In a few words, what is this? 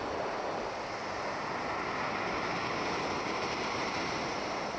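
sea waves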